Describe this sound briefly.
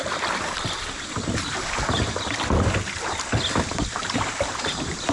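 Water lapping and splashing against a kayak close to the microphone, with irregular low knocks.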